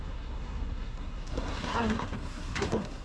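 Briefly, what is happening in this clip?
Ford L8000 dump truck reversing.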